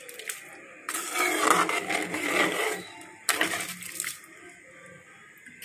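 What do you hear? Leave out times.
Metal ladle scraping and clinking against a steel kadai while stirring a watery onion-tomato mixture, in several separate spells.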